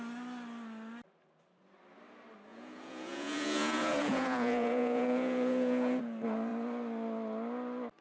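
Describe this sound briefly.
Rally cars passing one at a time on a snowy gravel stage, about five in a row, each engine revving hard with its pitch rising and falling through the gears as the car sweeps past. The sound cuts off abruptly between several of the passes.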